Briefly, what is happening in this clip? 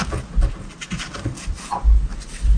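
Hands working tying thread and a foam body on a hook held in a fly-tying vise: faint rubbing and small clicks.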